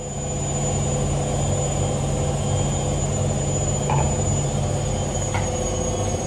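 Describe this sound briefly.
Pan of coconut cream and pumpkin simmering on a gas burner.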